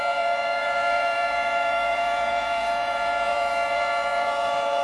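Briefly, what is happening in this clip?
Outdoor tornado warning sirens sounding a loud, steady tone that holds its pitch without rising or falling.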